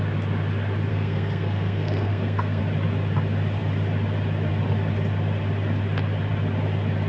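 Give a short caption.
Electric sewing machine running at a steady speed with a low, even hum while stitching fabric.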